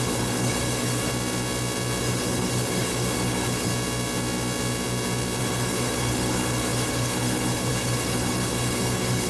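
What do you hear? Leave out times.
Steady electrical hum with many overtones, under a hiss of noise and no other sound: the noise floor of an old analogue video recording with no programme audio on it.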